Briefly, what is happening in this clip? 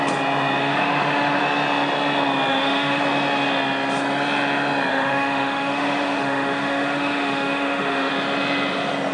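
The MPX light aircraft's 235 hp piston engine and propeller droning steadily as it flies past.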